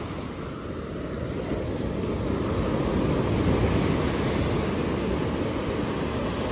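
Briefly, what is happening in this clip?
Ocean surf breaking and washing up a sandy beach.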